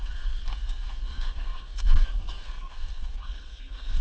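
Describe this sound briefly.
Indistinct voices with muddy water sloshing, over a steady low rumble on the microphone.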